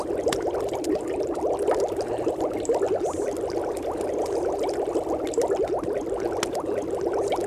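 Steady bubbling, gurgling water, a dense run of quick little rising bubble sounds with faint scattered clicks, continuous and unchanging.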